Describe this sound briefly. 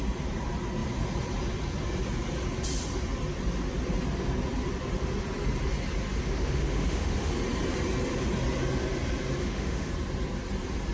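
Steady low traffic rumble at a stopped intersection, with a city transit bus turning across in front.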